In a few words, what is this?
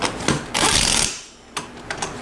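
impact wrench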